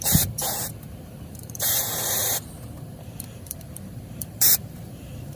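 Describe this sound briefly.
Aerosol spray can fired through a thin red extension straw in separate short hissing bursts.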